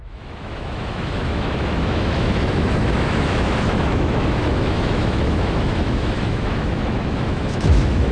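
Riva 68 Diable motor yacht running fast over the sea: a steady rush of wind and water spray that builds over the first couple of seconds and then holds, with a short thump near the end.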